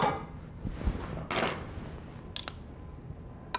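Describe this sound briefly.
Metal spoon scraping chicken out of tin cans, in short scrapes and knocks against the can and a glass mixing bowl.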